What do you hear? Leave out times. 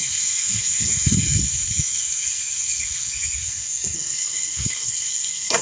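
Wind buffeting the microphone in irregular low rumbles, over a steady high hiss.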